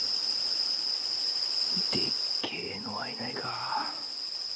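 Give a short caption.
Steady, high-pitched trilling chorus of night-singing insects that runs unbroken.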